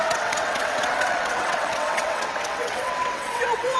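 A live theatre audience applauding, a steady patter of many hands. A man's sung note trails off at the start, and he takes up another held note near the end.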